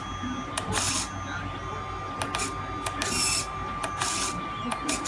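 Small hobby servo motor on a 3D-printed gauntlet whirring in several short bursts as it is driven back and forth by its button, with light clicks between the movements.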